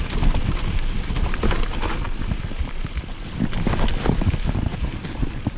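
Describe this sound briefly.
Cube Stereo 160 full-suspension mountain bike riding fast down a dirt singletrack: a continuous rumble of tyres on the ground, with irregular rattles and knocks as the bike runs over roots and stones.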